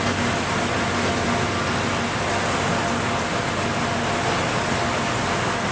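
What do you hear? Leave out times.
Steady rush of water running through rows of aquarium holding tanks, over a constant hum of pumps and aeration equipment.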